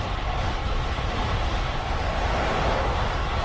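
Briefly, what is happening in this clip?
Steady wind rumble and road noise on the microphone of a moving bicycle.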